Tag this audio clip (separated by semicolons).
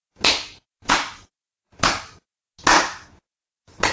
loud; percussion